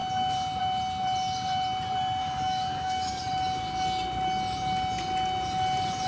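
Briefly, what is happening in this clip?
Railway level-crossing warning alarm sounding one steady, unbroken high tone while the signals flash for an approaching train, over a low rumble of idling motorcycle engines.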